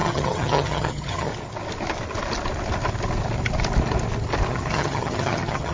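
Chain of coupled plastic toy trucks rolling over gravel and rough concrete, their wheels and trailers rattling with many small clicks and knocks.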